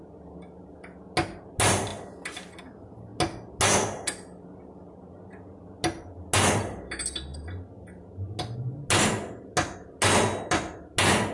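Hammer striking steel wheel-bearing parts: a dozen or so sharp, irregularly spaced metal-on-metal blows.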